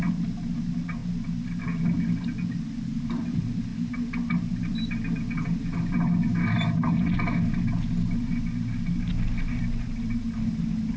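Steady rush of water and wind around a 1972 Dufour Arpege sailboat moving under sail with no engine running, with scattered light clicks and rattles from the rigging and mast.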